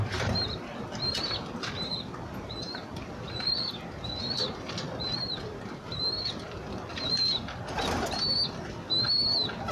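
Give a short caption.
Domestic pigeons feeding on scattered grain, with pecking knocks and wing flaps.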